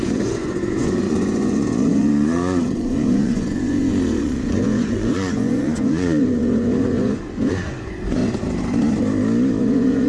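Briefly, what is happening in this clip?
Yamaha YZ250X two-stroke dirt bike engine being ridden hard, its revs repeatedly climbing and dropping as the throttle is opened and rolled off through the gears.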